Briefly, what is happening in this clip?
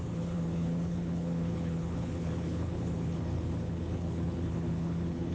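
Jet ski engine running at a steady cruising speed, a loud even drone, with the rush of wind and water over the microphone.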